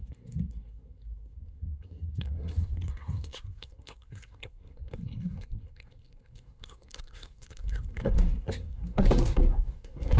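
Close-up chewing and crunching of a burger and fries into a microphone, with many small wet mouth clicks. About nine seconds in, a few louder thumps and a short pitched sound break in.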